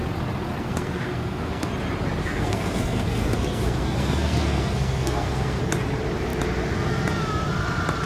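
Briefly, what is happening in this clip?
Open-air field ambience: a steady low rumble of wind and distant traffic with faint, indistinct voices of players, and a few light clicks.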